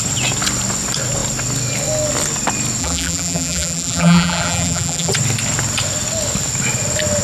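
People eating with their hands: small clicks of chewing, lip-smacking and fingers on food and leaves. One louder, short, breathy sound comes about four seconds in. A steady high-pitched whine runs underneath.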